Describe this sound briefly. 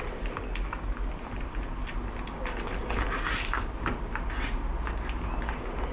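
A litter of puppies nursing and scrambling over one another.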